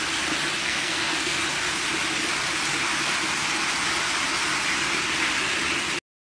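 Water rushing and splashing steadily as it floods down a concrete stairwell, a loud even hiss that cuts off suddenly about six seconds in.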